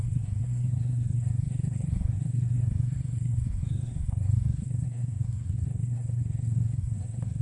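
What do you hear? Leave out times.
Motorbike traffic.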